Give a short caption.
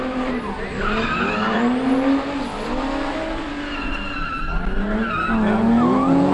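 Drift car engine revving hard, its pitch climbing and dropping again and again as the throttle is worked through the slide, with tires squealing and skidding underneath.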